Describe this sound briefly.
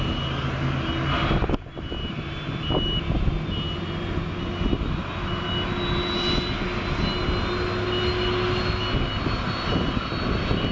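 Apron machinery noise around a parked Boeing 767-300ER with a pushback tug hitched at the nose, just before pushback.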